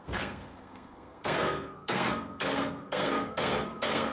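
A soft knock, then six sharp knocks about two a second on a steel boltless shelving frame, each with a short metallic ring, as a part is knocked down into its slot.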